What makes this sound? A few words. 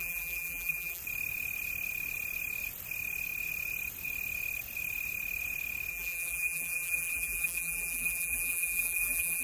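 cricket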